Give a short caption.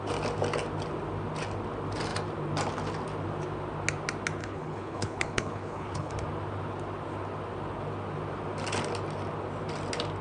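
Small plastic toy pieces clicking and tapping as they are handled and set down on a hard surface, in short scattered clusters.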